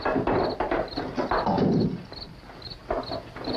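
Wooden knocks and clatter for about two seconds as a wooden table is wrenched and pulled apart, then quieter. Crickets chirp steadily underneath.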